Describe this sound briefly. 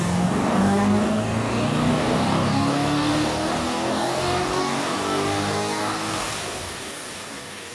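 Supercharged 2014 Corvette Stingray's 6.2-litre LT1 V8 making a dyno pull. Engine speed climbs in three short sweeps, holds steady.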